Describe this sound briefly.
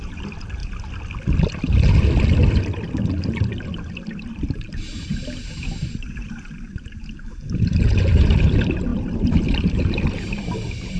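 Scuba diver breathing through a regulator underwater.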